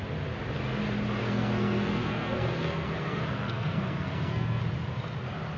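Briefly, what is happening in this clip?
A low, steady engine-like hum over background noise.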